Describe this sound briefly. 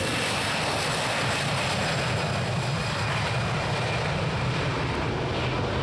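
Airbus A321-211's twin CFM56-5B turbofans at takeoff thrust as the jet accelerates down the runway past the listener.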